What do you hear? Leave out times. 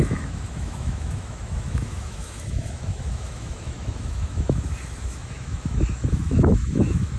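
Wind buffeting the microphone: an uneven low rumble with frequent gusts.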